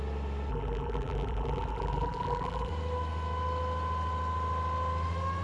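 Bedford 4.9-litre straight-six engine of a Green Goddess fire engine running steadily while driving its water pump at part power, drawing water through the suction hose. From about one and a half seconds in its pitch rises slowly as the engine speeds up.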